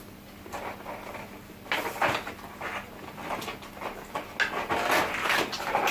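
Light clicks and rustling of a small cardboard gift box being handled and opened, sparse at first and busier from about one and a half seconds in.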